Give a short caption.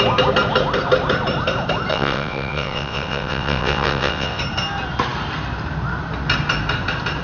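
Hydraulic excavators demolishing concrete pillars: a diesel engine rumbles under a constant clatter of knocks and cracks from breaking concrete.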